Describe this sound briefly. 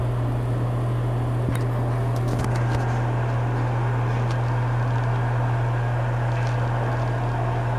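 Broan ceiling exhaust fan running steadily: a low motor hum under a constant rush of air. A few sharp clicks stand out over it.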